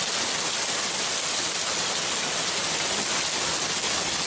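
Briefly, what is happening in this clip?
Steady rain hiss with scattered faint drop ticks, even throughout.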